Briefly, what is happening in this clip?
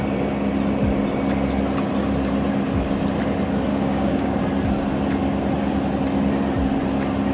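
Sewing machine running steadily, a constant hum.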